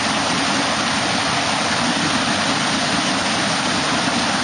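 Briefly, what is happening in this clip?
Water rushing steadily over the stepped weirs of a concrete fish ladder, an even, unbroken cascade of white water.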